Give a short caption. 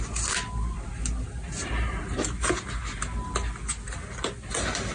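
Plastic binder pocket sleeves rustling and clicking as sleeved photocards are slid into the pockets.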